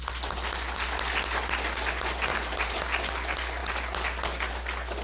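Audience applauding, with a few sharp close claps standing out over the steady clapping, which thins out near the end.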